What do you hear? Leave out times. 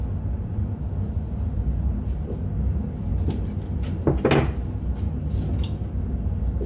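Sheet of copy paper and a cotton T-shirt being handled on a table: faint rustles and taps.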